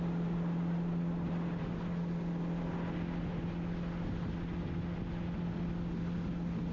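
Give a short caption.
Outboard motor driving a boat along at speed: a steady low drone with wind and water rushing past.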